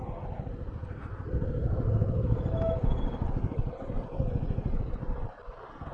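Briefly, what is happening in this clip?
A 100cc single-cylinder motorcycle engine running steadily while the bike is ridden.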